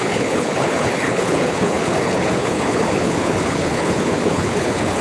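Steady rush of water pouring through an opened canal sluice gate.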